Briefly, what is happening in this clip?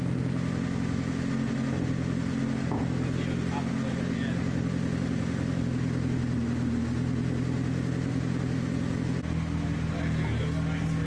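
Turbocharged Honda K24 inline-four engine in a Nissan Silvia S15 running loudly at a steady speed on a chassis dyno.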